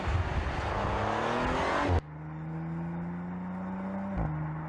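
Audi RS5 Coupe's 2.9-litre twin-turbo V6 accelerating, its pitch rising for about two seconds. The sound then cuts abruptly to a steadier engine note that climbs slowly and drops sharply about four seconds in.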